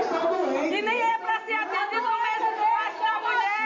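Speech only: a woman talking continuously, with background chatter.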